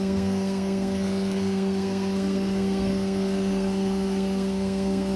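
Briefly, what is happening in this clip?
A loud, steady hum with several overtones over a constant hiss, unchanging throughout.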